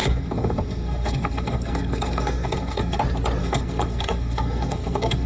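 Scattered small clicks and light scraping of hand work with a screwdriver on the old faucet's mounting screw under the sink, over a low steady hum.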